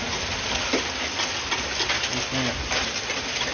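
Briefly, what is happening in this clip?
Hail falling steadily: a dense clatter of many small stones striking pavement and surfaces, with sharp ticks throughout.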